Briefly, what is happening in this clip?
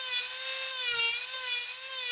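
Handheld Dremel rotary tool running at high speed with a steady whine, its pitch dipping and recovering again and again as the bit is pressed into the wood and eased off.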